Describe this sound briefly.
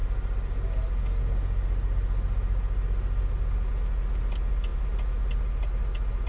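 Volvo VNL860 semi-truck's diesel engine idling steadily with a low rumble, heard from inside the cab.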